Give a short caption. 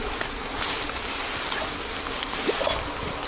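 Grass rustling and handling noise as a large catfish is gripped and moved on the grass.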